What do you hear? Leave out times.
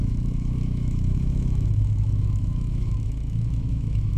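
Two-stroke motorcycle engine running steadily while riding.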